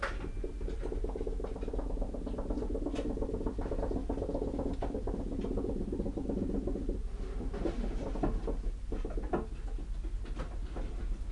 Recordings in the Garage, Malvern, Worcestershire, UK - Hedgehog
The recorder is inside the garage while the door is open expecting thunder during an overnight recording. A hedgehog enters, explores and leaves.
MixPre 6 II with 2 x Sennheiser MKH 8020s.